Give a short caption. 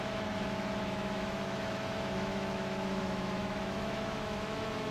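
Multirotor drone's motors and propellers running steadily, a whine made of several tones at different pitches, each wavering slightly as the motor speeds shift.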